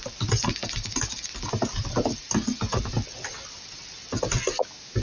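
Typing on a computer keyboard: a quick run of keystrokes as a short chat message is typed, then a pause and a few more key presses near the end.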